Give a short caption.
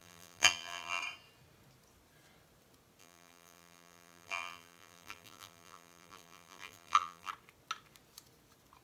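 Metal clinks and taps on a stainless steel mixing bowl with a wire whisk in it, about eight sharp ringing knocks spread unevenly, as cake batter liquid is poured in and the utensils are shifted.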